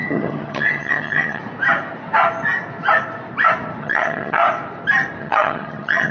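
A small dog barking over and over, short high yaps about two a second, starting about half a second in.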